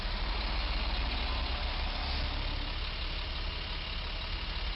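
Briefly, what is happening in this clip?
Street traffic noise: a steady low rumble of engines idling and vehicles passing.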